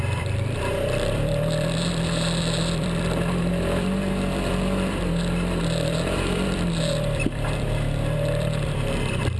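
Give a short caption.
Polaris RZR XP 900's twin-cylinder engine running under changing throttle as the side-by-side drives over rough ground.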